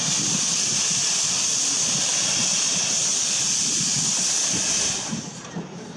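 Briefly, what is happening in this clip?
Peckett saddle-tank steam locomotive moving slowly with its cylinder drain cocks open.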